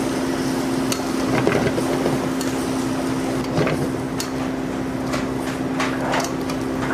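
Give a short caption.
Street-food cooking sounds.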